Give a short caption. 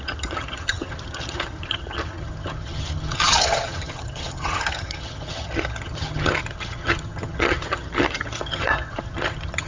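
Close-miked eating sounds: a person chewing and crunching crisp fried round scad (galunggong) and rice, with many small wet mouth clicks and crackles.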